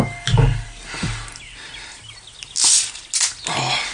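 A thump at the start, then about three seconds in a beer can is cracked open: a short sharp hiss followed by a couple of clicks.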